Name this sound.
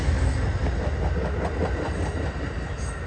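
passenger train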